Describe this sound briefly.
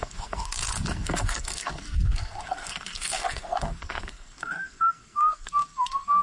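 Knife scraping along a small piau fish on a cutting board in quick rasping strokes as it is scaled and cleaned.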